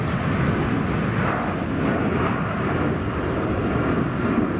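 Boeing 757-200's twin jet engines at climb thrust just after takeoff, a steady rumble with a hissing edge as the airliner climbs away.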